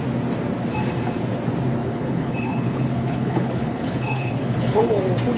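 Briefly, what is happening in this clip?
Supermarket background noise: a shopping cart rolling over a tiled floor and the steady hum of refrigerated display cases, with a few short high beeps and faint voices in the background.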